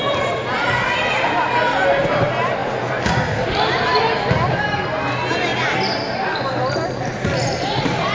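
Volleyball rally in a gymnasium: a short high referee's whistle at the very start, then a few sharp thuds of the ball being served and struck. Players' calls and crowd chatter run underneath.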